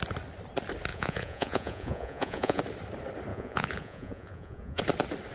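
Fireworks going off: clusters of rapid, sharp crackling pops coming every second or so, over a steady low rumble.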